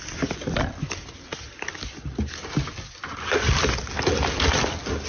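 Irregular rustling, tapping and knocking of paper and cardboard: a greeting card being pulled from its envelope while a spider monkey moves about in a cardboard shipping box.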